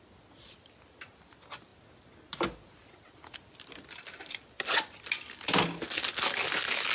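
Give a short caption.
Soft scrapes and small clicks of plastic as a sleeved trading card is slid into a rigid plastic top-loader.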